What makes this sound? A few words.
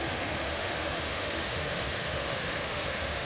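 freight train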